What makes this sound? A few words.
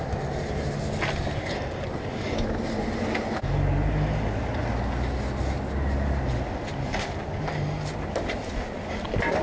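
wind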